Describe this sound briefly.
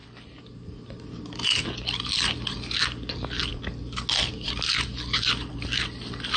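A person biting and chewing crunchy food close to the microphone: irregular sharp crunches with smaller wet mouth clicks in between. It opens with a brief moment of chickens clucking before a cut.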